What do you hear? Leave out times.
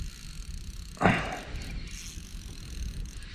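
Spinning reel being wound in while playing a small bream, the reel's gears ticking.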